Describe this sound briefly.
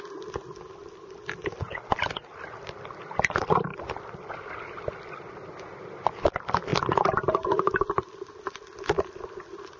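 Underwater water noise as heard by a submerged camera: gurgling and bubbling with many sharp clicks over a steady hum.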